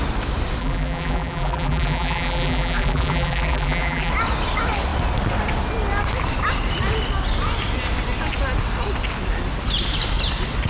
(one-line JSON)
{"title": "Rheinpromenade, Mannheim, Deutschland - Sportplatz Schnickenloch", "date": "2022-05-30 19:07:00", "description": "Sportplatz, Aufwärmen beim Fußball, Jogger dreht Runden, zwei junge Menschen üben Cricket, Vögel, Abendsonne, junge Familie läuft hinter mir vorbei, Wind, Urban", "latitude": "49.48", "longitude": "8.46", "altitude": "97", "timezone": "Europe/Berlin"}